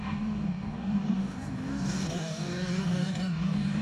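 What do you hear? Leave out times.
Quad bike engines running.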